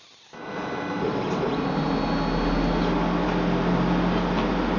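MIG welder of a home-built metal 3D printer running: a steady hum under a dense, even hiss. It starts about half a second in and cuts off abruptly just before the end.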